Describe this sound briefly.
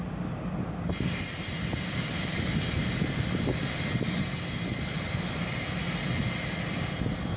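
A Tri-Rail diesel locomotive and its passenger coaches pulling slowly into a station, the engine running steadily.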